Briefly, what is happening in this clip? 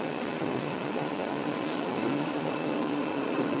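Former Keio 3000-series electric train running at steady speed, heard from inside the car: an even rumble of wheels on track with a steady hum from the drive.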